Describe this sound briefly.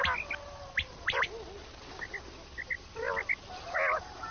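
Quail calling over and over in short pitched notes.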